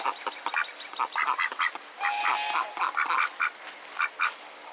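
Pekin ducks quacking: a quick, uneven run of short quacks with a couple of longer drawn-out calls, dying away about four and a half seconds in.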